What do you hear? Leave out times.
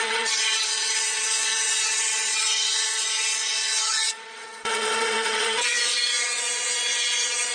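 Combination jointer–thickness planer running with a steady whine while its cutterhead planes rough recycled boards fed through it. The sound cuts off briefly several times.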